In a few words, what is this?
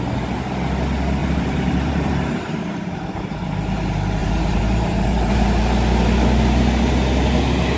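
truck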